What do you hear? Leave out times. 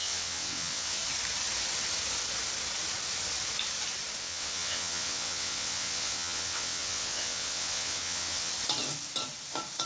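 Minced pork frying in oil and oyster sauce in a steel wok: a steady sizzling hiss.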